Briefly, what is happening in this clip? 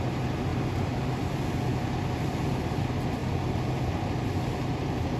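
A fire truck's diesel engine running steadily: a constant low hum under an even rushing noise.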